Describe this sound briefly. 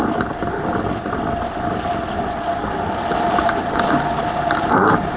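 Wind rushing past a hang glider in flight, with a steady whistling tone held throughout. Half a dozen sharp knocks break through at irregular intervals.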